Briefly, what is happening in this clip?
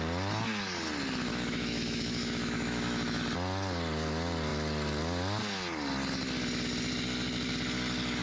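Gas-powered ice auger engine running steadily under load while its bit drills down through lake ice.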